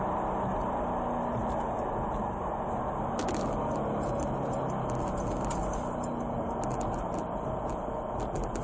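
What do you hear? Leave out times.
Ford Mustang running, heard from inside the cabin: a steady drone of engine and road noise with faint light ticks now and then.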